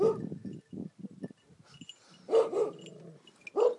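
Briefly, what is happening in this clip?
Dog barking.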